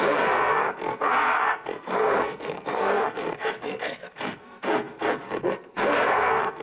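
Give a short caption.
Gorilla calling in a long series of short, rhythmic pulsed calls.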